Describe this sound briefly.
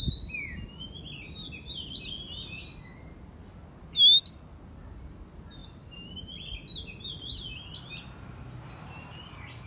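Caged decoy oriental magpie-robin singing: a long run of varied, quick whistled phrases with short gaps, and two sharp loud notes along the way.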